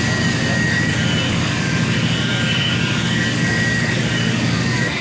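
A steady mechanical drone with a low hum and a faint high whine, which changes abruptly near the end.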